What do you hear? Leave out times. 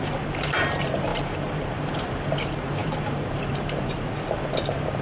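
Water poured from a metal pot over a bamboo steamer basket in a stainless-steel sink, splashing and dripping.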